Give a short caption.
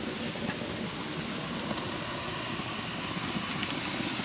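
KATO N-gauge D51 498 model steam locomotive running past on the track with a train of blue passenger coaches.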